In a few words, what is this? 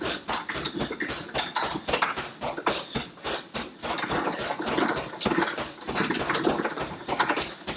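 punching bag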